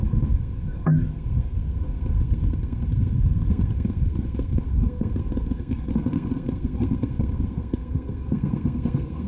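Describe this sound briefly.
Paintball markers firing in rapid strings of shots across the field, over a low rumble.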